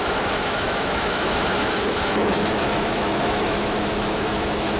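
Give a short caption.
MIG welding arc from a Millermatic 211 in gas-shielded mode, sizzling steadily as a bead is run on a steel frame.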